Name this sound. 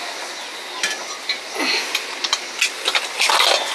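ladle and dishes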